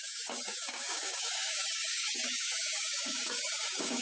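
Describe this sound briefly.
Ivy gourd and masala frying in oil in an aluminium pressure cooker, giving a steady sizzling hiss as a little water is added and the mix is stirred with a spoon.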